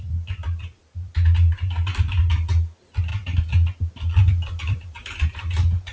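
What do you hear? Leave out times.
Typing on a computer keyboard.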